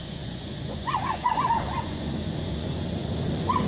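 Young long-tailed macaque giving short, squeaky, arched whimper calls: a quick run of about five about a second in, then two or three more near the end.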